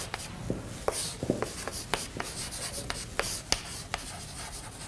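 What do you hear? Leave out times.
Chalk writing on a blackboard: faint, irregular taps and short scrapes as an equation is written out stroke by stroke.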